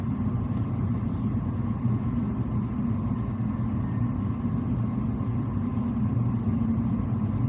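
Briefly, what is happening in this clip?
Steady low machinery hum of a ship under way heard on its enclosed bridge, the engine and ventilation drone carrying through the hull.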